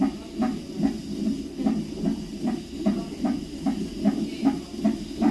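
Fetal heart monitor sounding the unborn baby's heartbeat: a fast, regular whooshing beat, about two and a half beats a second.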